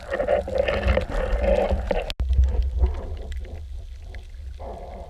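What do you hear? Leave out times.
Muffled underwater sound picked up through an action camera's housing: a steady low rumble with scattered soft knocks and gurgles.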